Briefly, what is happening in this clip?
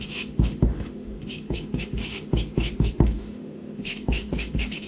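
Chisel-tip felt marker writing on a sheet of paper.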